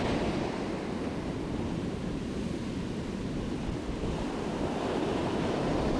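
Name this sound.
ocean surf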